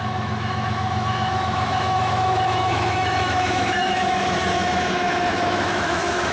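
Diesel locomotive passing close by, its engine rumbling under a steady multi-note horn chord that is held unbroken throughout.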